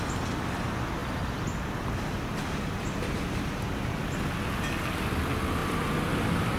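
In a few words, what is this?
traffic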